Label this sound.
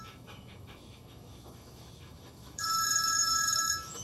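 phone ringtone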